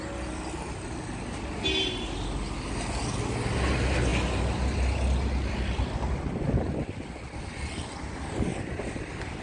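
Highway traffic passing close by: a heavy vehicle's deep rumble swells in the middle and fades, with a short horn toot about one and a half seconds in. A sharp knock near six and a half seconds in.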